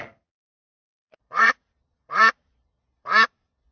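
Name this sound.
sheep, duck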